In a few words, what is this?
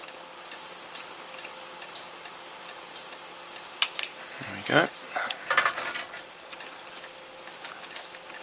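room tone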